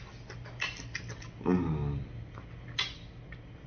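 Close-miked eating sounds: sharp mouth clicks and lip smacks while chewing, with a short hummed "mm" about halfway through.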